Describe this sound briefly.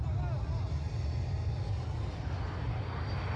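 Jet aircraft making a low pass over the airfield.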